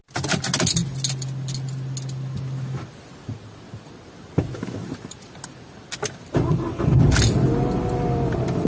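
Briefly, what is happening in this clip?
Dacia Logan's engine idling.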